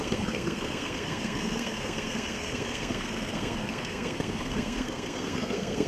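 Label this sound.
stream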